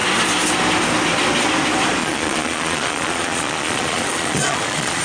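Steady rumble of passing traffic, with one sharp knock near the end.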